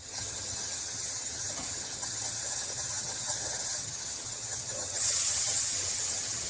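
Narrow-gauge steam tank locomotive 99 2324-4 standing with steam hissing steadily, over a low steady hum. The hiss grows clearly louder about four and a half seconds in.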